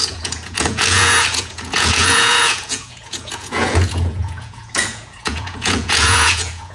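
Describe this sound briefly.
Air ratchet running in a string of short bursts, spinning bolts out of a Chevrolet 700R4 automatic transmission during teardown.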